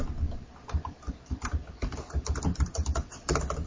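Typing on a computer keyboard: a run of quick, irregular keystrokes, coming faster in the second half.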